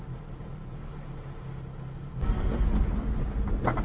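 Japanese kei mini truck's small three-cylinder engine idling steadily, heard from inside the cab. About two and a half seconds in it gives way to a louder, rougher rumble of the truck under way, with road and cab noise.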